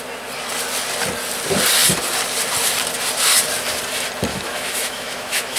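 Close handling noise: hands and a cloth rag rubbing and rustling against the camera's microphone in uneven bursts, with a few soft knocks and clicks.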